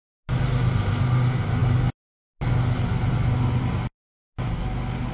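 CSX double-stack freight train passing over a grade crossing, a steady low rumble of the train rolling by. The audio drops out to dead silence for about half a second three times.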